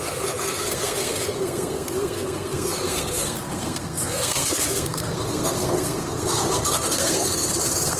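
Electric motor and gear drive of a radio-controlled scale crawler truck whining as it crawls through a concrete pipe, the pitch wavering with the throttle and loudest about four and a half seconds in.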